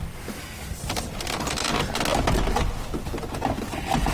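Plastic shifter trim bezel and shift boot being pulled up around the shift lever: scattered sharp clicks and light rustling, with the crispest clicks about two and a half seconds in and near the end.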